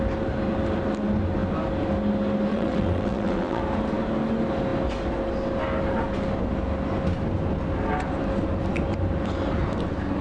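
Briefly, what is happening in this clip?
Pesa Fokstrot tram heard from inside the passenger saloon while riding: a steady low rumble of wheels on rails with a steady high whine over it and a few light knocks.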